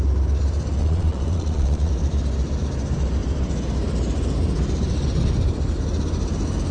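An RC rock crawler driving over grass and rocks: a steady, heavy low rumble with a faint high electric motor whine that rises and falls slightly about halfway through.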